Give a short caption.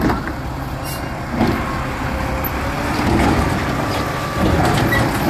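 Garbage truck running.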